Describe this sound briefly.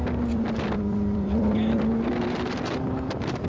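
Ferrari F430's 4.3-litre V8 engine driving under way, heard from inside the open-top cabin.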